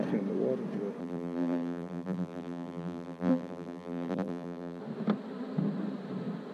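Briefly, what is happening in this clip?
Honeybees buzzing around an opened hive.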